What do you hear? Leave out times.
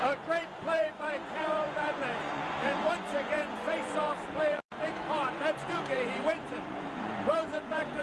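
Arena crowd cheering after a home-team goal. The roar swells and eases through the stretch, with men's voices talking over it.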